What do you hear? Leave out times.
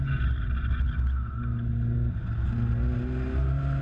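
Lotus Exige S240's supercharged four-cylinder engine pulling hard on track laps. It climbs in pitch again and again under acceleration and drops back as the car slows for corners, over a steady rush of wind and road noise.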